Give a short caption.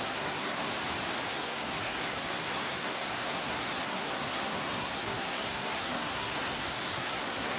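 Water of the Golden Waterfall rushing down a wide series of rock terraces.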